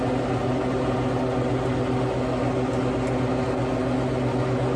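Steady low machine hum made of a few even pitched tones over a light hiss. A couple of faint clicks of a metal spoon against the pot come about three seconds in.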